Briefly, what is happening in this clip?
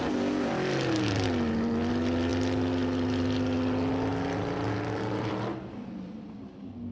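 Engine revving.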